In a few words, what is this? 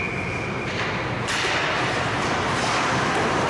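whistle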